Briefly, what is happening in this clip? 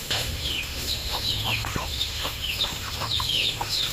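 Domestic chickens clucking and peeping.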